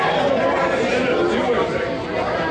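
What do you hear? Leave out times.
Indistinct crowd chatter: many voices talking at once, with no single voice standing out.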